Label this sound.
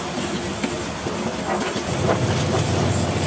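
boat engine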